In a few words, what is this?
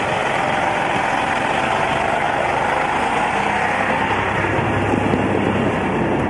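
truck engine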